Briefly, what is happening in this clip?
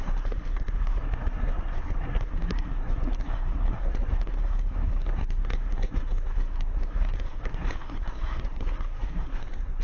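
A vehicle driving steadily along an unsealed dirt road: continuous low engine and tyre rumble with a fine crackle of gravel under the tyres.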